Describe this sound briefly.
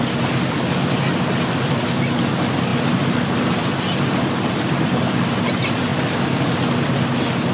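Small motorboat under way: its engine runs at a steady hum while water and wind rush past in an even wash. Now and then a faint gull call cuts through.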